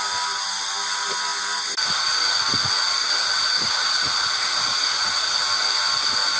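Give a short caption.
Bench grinder motor running steadily, its spinning brush wheel scraping the copper-wound armature of an electric chainsaw motor, with irregular scratchy contacts as the armature is pressed against it.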